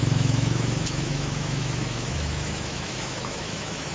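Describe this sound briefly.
Water pouring out of a concrete culvert into a ditch, a steady rushing and splashing.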